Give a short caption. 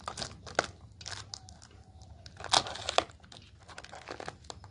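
Scissors cutting and pulling at a clear plastic clamshell container and its packaging, with sharp plastic snaps and crackles.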